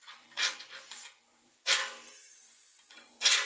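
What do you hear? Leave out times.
Small hacksaw blade cutting the copper pipe at a refrigerator compressor in about eight short strokes with uneven pauses, several of them ringing briefly. The pipe is hard to cut.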